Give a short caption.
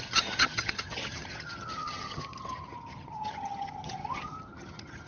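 A siren wailing in a repeating cycle: the pitch rises quickly, holds.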